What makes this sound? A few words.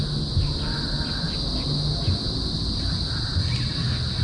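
fish splash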